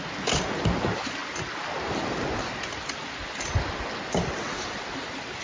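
A folding camp chair being handled and set down: a few sharp clicks and knocks from its frame, the loudest under half a second in, over a faint steady hiss.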